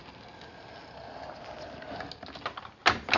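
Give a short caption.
Small antique hand-cranked metal planer being worked by hand: irregular clacks and knocks from its mechanism and ratchet feed, with stretches of rasping noise between them.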